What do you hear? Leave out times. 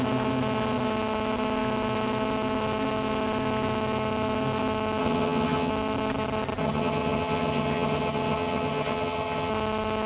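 European hornets buzzing at their nest.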